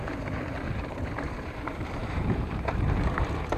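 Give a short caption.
Wind buffeting the camera microphone over the rumble of a Specialized Enduro Comp 650b mountain bike's tyres rolling fast on a gravel trail, with small rattles and clicks from the bike.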